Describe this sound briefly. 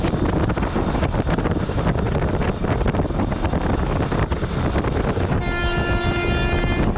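Express passenger train running at speed, a loud steady rumble of wheels on the track.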